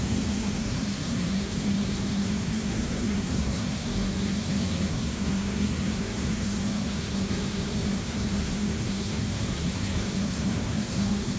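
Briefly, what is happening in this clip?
Rongpeng R802 gravity-feed air spray gun hissing as it lays paint on a car panel, the hiss swelling and fading with each pass, over the steady hum of the spray booth's ventilation.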